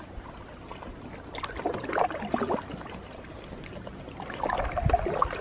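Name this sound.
water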